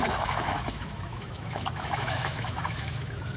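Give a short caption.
Water splashing as one macaque pushes another down into shallow muddy water and it struggles.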